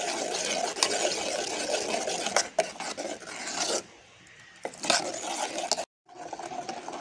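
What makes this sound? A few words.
ladle stirring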